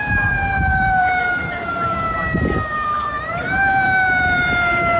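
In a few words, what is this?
siren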